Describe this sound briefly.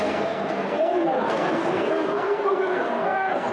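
Spectators chattering in the stands of an ice rink's hall, with a few sharp knocks from the hockey play: puck and sticks striking the boards and ice.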